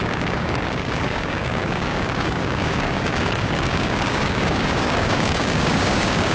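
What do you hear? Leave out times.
1992 Kawasaki Zephyr 550's air-cooled inline-four engine running as the motorcycle rides along, mixed with heavy wind rush on the bike-mounted microphone.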